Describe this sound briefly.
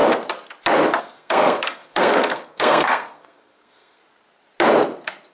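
Claw hammer blows on a plastic McFarlane Spawn action figure lying on a wooden workbench.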